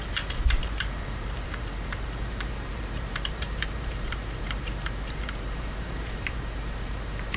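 Typing on a Fnatic Streak65 low-profile keyboard with Fnatic Speed switches (rebranded Kailh Choc V2 dampened linears): uneven, quick key clicks. About half a second in comes a louder cluster of keystrokes with a low thump, then lighter clicks.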